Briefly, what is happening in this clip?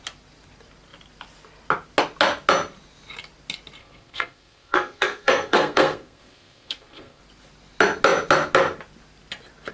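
Hammer tapping on a screwdriver set against the inside of a Lucas RS1 magneto's end plate, driving out the stuck plate.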